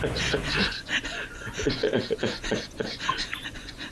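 People laughing and chuckling in short pulses, with bits of indistinct talk, heard over a video-call audio feed.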